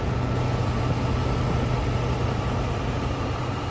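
Mercedes-Benz W140 S600's M120 V12 engine idling steadily. It is still misfiring, which the owner puts down to the cracked air intake tubes that have not yet been replaced.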